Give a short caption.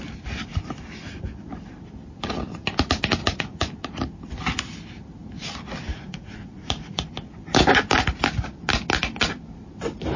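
Hard plastic toy doctor-kit pieces being handled, with irregular clicks and clacks as parts are picked up, set down and fitted together, and longer scraping, rustling stretches between them.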